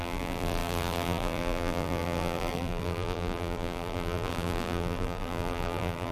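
Motorcycle engine accelerating hard at full throttle. Its pitch climbs steadily, drops sharply at an upshift about two and a half seconds in, then climbs again in the next gear.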